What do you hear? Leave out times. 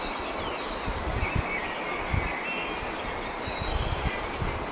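Small songbirds singing and calling, with repeated high chirps and trills, over steady background noise. Scattered low rumbles and thumps on the microphone come and go.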